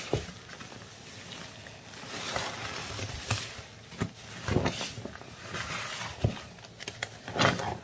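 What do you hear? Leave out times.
Gloved hands squishing and kneading a thick wet paste.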